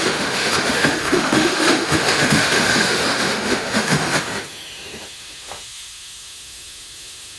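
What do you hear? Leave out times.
Two Tamiya Mini 4WD cars racing on a plastic track: small electric motors whirring at high speed, with wheels and rollers clattering along the track walls.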